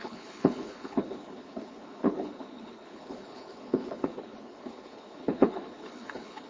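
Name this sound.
fireworks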